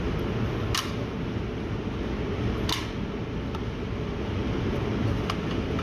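Steady low rumble of an indoor range's ventilation with phone handling noise. Two sharp clicks come about one and three seconds in, and a few fainter ticks come near the end.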